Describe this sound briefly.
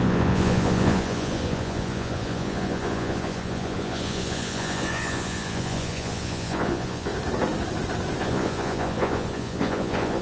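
1928 German-built wood-fired steam locomotive and its wagons running.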